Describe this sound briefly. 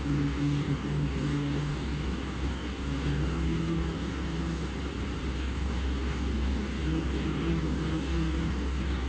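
Steady low rumble of an electric fan running close to the microphone, with low tones that come and go and shift in pitch.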